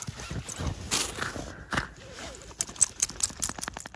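Footsteps crunching in fresh, deep snow, irregular at first, then a quicker run of crunches in the last second or so.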